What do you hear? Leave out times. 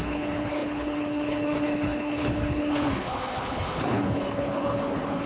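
Hydraulic collar-and-cuff cutting press with its hydraulic pump motor humming steadily at one pitch.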